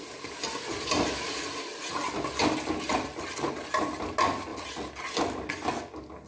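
Long steel spoon stirring a thick masala gravy in an aluminium pressure-cooker pot, clinking and scraping against the metal a couple of times a second.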